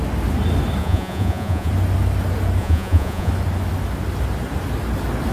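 Street traffic noise: a steady low rumble of passing vehicles with a wide hiss over it, cutting off suddenly near the end.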